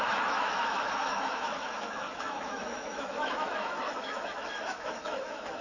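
Live comedy audience laughing in response to a joke's punchline, loudest at first and slowly dying away.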